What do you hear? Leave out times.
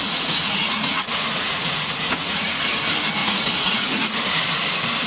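Large sawmill band saw running and cutting lengthwise through a wooden plank: a steady, even whir with a high whine over it.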